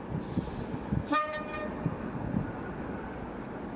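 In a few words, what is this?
train horn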